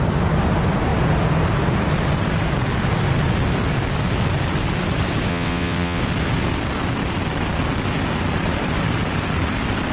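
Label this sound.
firecracker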